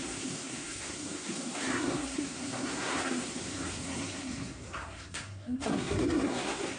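Running water, a steady rush, briefly louder and deeper about five and a half seconds in.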